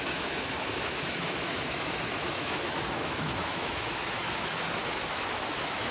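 Stream water rushing, a steady even rush.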